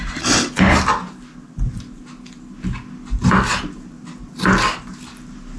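Kitchen knife cutting raw chicken gizzards on a wooden cutting board: about six separate knocks of the blade on the board at uneven intervals, the first the loudest.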